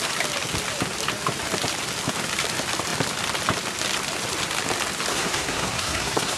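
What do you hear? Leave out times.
Small hail falling steadily on a wooden deck and the yard around it: a dense, even patter of countless tiny ticking impacts.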